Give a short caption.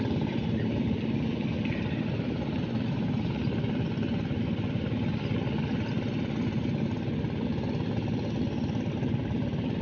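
A small engine running steadily, with an even hum throughout.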